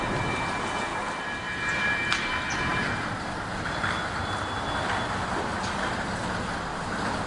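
Stockholm metro train running: a steady rumble with thin high whining tones and a few clicks, and a louder whine that sets in near the end.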